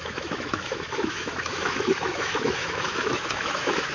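Shallow water lapping and gurgling close by, a steady trickling wash with small irregular splashes from people wading through it.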